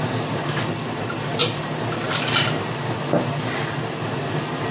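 Ice clinking twice in a plastic cup of soda as it is drunk from, then a single knock as the cup is set down on a wooden table about three seconds in. A dishwasher's steady low hum runs underneath.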